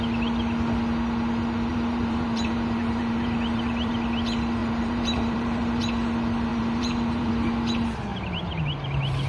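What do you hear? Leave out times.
Rear-loader garbage truck running with a steady, high-pitched hum from its engine and packer hydraulics, held at one pitch.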